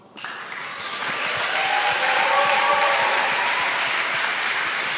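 Audience applauding, starting abruptly about half a second in and swelling to a steady level over the next couple of seconds.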